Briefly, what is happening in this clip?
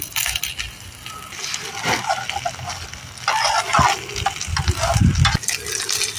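Saucepan on a small fuel-can camp stove: faint crackling and scattered light clicks.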